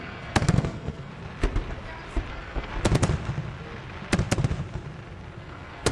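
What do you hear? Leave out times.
Aerial firework shells bursting in a display.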